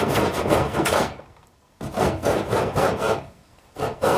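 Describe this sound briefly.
A hand saw cutting a piece of weathered wood with quick, steady back-and-forth strokes.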